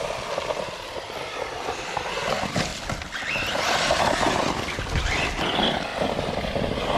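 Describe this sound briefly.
Arrma Talion RC truggy tearing over loose volcanic gravel: its brushless motor whining.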